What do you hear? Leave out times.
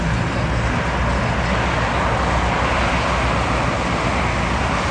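Steady low rumble with a wide hiss over it from the jet engines of a Boeing 747 taxiing at idle after landing, loudest early on and easing slightly.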